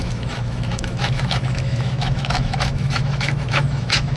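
Knife filleting a crappie on a plastic cutting board: a run of irregular sharp clicks and crunches as the blade works through the fish and taps the board, the loudest about four seconds in. A steady low hum runs underneath.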